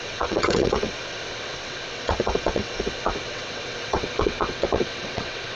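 Computer keyboard being typed on: faint, quick key clicks in a few short bursts with pauses between.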